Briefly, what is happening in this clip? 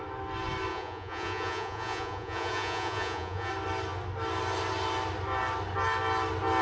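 Amtrak passenger locomotive's chord horn sounding a long series of short blasts over the low rumble of the train, getting louder as it approaches.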